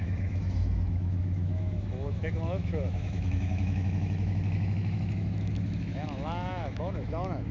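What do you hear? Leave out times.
Classic car engines running at low speed as cars roll out of a lot.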